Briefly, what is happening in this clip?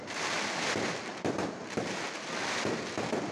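Fireworks display.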